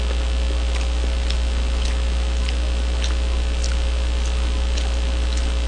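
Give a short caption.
Steady low electrical mains hum with a faint steady higher tone, and faint, irregular, brief clicks scattered through it.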